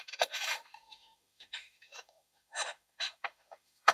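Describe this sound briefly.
Cheekpiece of an ATI Bulldog 12-gauge bullpup shotgun being fitted back onto the stock by hand: a series of short clicks and scrapes of the parts meeting.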